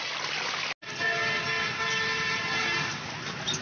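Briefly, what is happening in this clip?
Muddy water rushing steadily down a narrow earthen channel.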